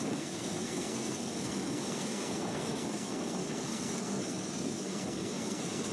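Classic two-axle electric tram running along its rails: a steady, unbroken rumble of wheels and running gear.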